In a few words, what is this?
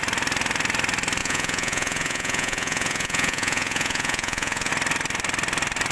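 boat engine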